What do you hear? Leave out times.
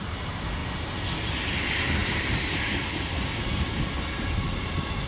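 A freight train of bogie tank wagons rolling past at speed behind an SNCF BB 27000-series electric locomotive (BB 27080): a steady rumble of steel wheels on rail.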